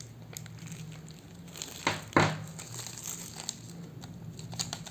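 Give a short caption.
Clear plastic packaging bags crinkling and rustling in the hands as they are handled and opened, in irregular bursts.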